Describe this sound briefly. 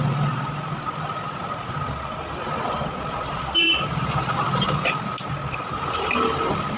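Occasional sharp clicks and taps from a phone circuit board and tools being handled on a workbench, over a steady low background hum with a faint high whine.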